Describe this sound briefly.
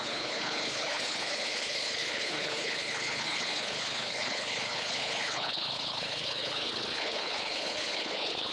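Pressure washer running while it sprays soap through an MTM foam cannon, a steady motor hum under a dense hiss of spray.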